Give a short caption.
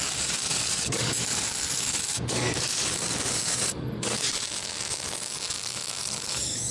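Electric arc welding on a steel tube frame.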